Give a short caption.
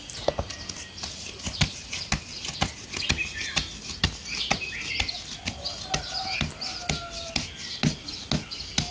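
Hands kneading and slapping bread dough in a plastic basin.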